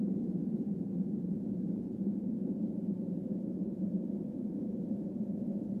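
A steady low drone that holds level throughout, with no breaks or knocks.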